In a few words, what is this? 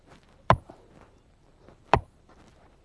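mallet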